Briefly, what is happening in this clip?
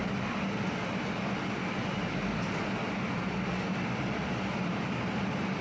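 Steady hum and hiss of a fan running, unchanging in level.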